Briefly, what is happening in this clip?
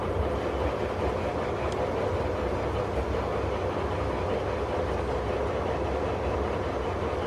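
Diesel engine of a Harzkamel, the narrow-gauge diesel locomotive of the Harz narrow-gauge railways, running steadily as the locomotive rolls slowly along, heard from its cab: an even drone with a steady hum over a low rumble.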